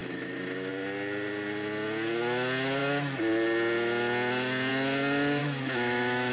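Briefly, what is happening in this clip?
Aprilia RS125's single-cylinder two-stroke engine heard from onboard, pulling through the gears at moderate revs while being run in, over wind rush. Its pitch rises and falls.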